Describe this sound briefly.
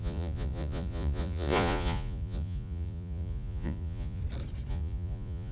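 Scattered clicks, knocks and scrapes of tools and engine parts being handled in a car's engine bay, over a steady low hum.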